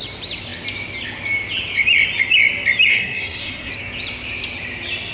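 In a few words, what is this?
songbird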